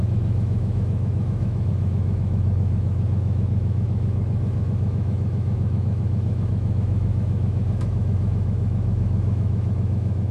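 Fishing boat engine running steadily under way: a constant low drone that holds the same pitch and level throughout.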